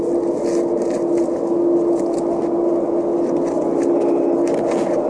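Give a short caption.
Twin-engine jet airliner's engines running on the runway: a steady drone with one held tone, and scattered faint clicks over it.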